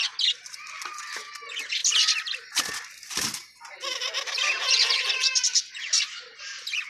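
Caged collared doves fighting: bursts of wing flapping, with two sharp knocks about half a second apart midway.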